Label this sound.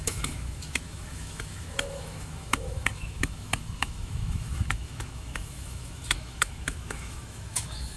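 concrete block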